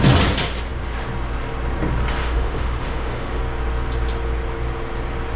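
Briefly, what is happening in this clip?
Steady mechanical hum under scattered small metal clicks and taps as interlock hardware, nuts and bolts, is fitted to a steel electrical panel cover.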